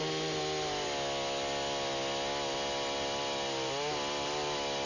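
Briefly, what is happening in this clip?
G388 two-stroke chainsaw with a long bar cutting through a log at full throttle, its engine note wavering as the chain bites into the wood.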